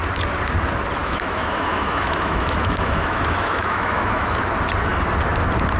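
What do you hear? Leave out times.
Birds chirping over a steady outdoor hiss and low rumble, which builds slowly as a pair of Panavia Tornado jets on low approach draw nearer.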